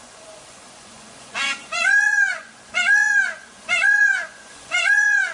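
Rose-ringed parakeet calling: a short rattly note, then four loud calls about a second apart, each rising then falling in pitch. A steady hiss of rain runs underneath.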